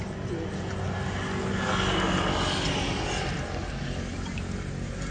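A steady low engine hum, like traffic or an idling vehicle, with a louder swell about two seconds in that slowly fades.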